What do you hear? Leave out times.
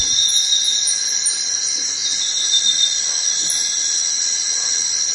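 A steady, high-pitched drone of forest insects that goes on without a break, with faint rustling of banana leaves being handled and laid on the ground.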